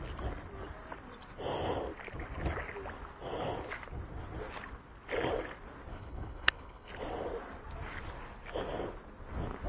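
Kayak paddle strokes swishing through shallow, reedy water, about one every two seconds, with a single sharp click about six and a half seconds in.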